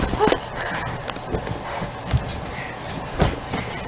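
Scattered knocks and light rustling from people moving about close to the microphone, with a brief voice sound about half a second in. The loudest knock comes near the end.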